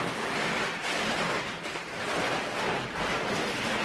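A shopping bag rustling and crinkling continuously as groceries are rummaged through and pulled out of it, in uneven swells.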